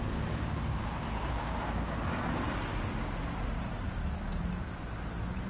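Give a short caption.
Street traffic: cars passing one after another in slow swells.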